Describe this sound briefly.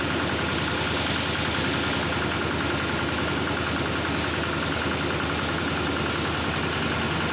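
Small stationary engine running steadily, driving a coffee-processing machine as dried coffee beans are fed into its hopper.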